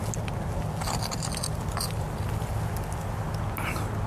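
Gloved hand scraping and crumbling soil and roots around a buried glass bottle and working it free, a scatter of short crunches and scrapes with a sharp click about a third of a second in. A steady low hum runs underneath.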